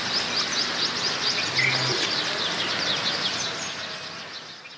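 Small birds chirping and twittering quickly and continuously over a steady outdoor hiss, fading out near the end.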